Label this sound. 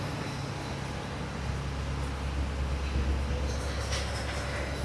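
engine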